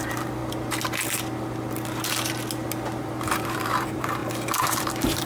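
Silicone-tipped tongs turning crisp roasted potato skins on a silicone baking mat: scattered short scrapes and crinkles, the loudest about five seconds in, over a faint steady hum.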